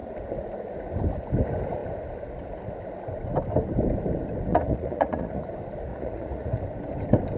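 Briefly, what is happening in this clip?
Water slapping against a bass boat's hull and wind buffeting the microphone, swelling and easing.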